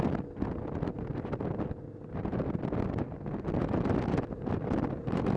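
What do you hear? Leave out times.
Wind buffeting the microphone of a camera on a moving motorcycle, in uneven gusts, with the motorcycle's engine running steadily underneath.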